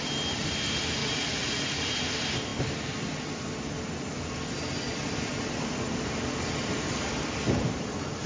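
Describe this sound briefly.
Haas EC-400 horizontal machining center running a cycle: a steady machine hum.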